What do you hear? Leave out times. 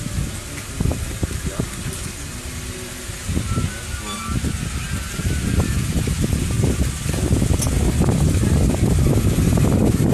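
Wind buffeting a phone's microphone.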